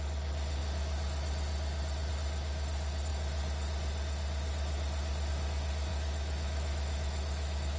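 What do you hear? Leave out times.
Electroputere 060-DA diesel-electric locomotive's Sulzer diesel engine running with a deep, steady drone.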